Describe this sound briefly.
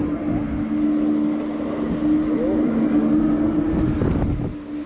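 Wind rushing over a camera riding a giant pendulum amusement ride as it swings, with a steady two-note hum underneath.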